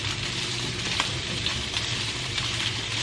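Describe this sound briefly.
Tofu cubes, onion and red bell pepper sizzling steadily in a hot frying pan, stirred with a wooden spatula that taps and scrapes against the pan a few times.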